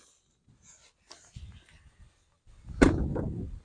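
Low handling rustle, then a sudden loud thump about three seconds in with a short rumble after it, and a sharp click near the end: a pickup truck's door being handled.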